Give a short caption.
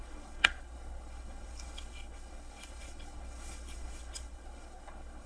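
Hands handling things at a kitchen counter.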